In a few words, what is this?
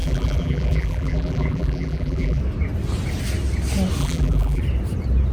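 bird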